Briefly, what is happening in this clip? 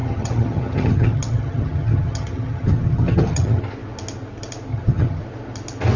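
Computer keyboard typing: scattered keystrokes and clicks over a low steady hum.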